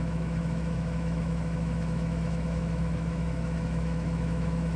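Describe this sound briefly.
Rice combine harvester running steadily as it cuts the crop: a pretty noisy, unbroken engine drone with a strong steady hum.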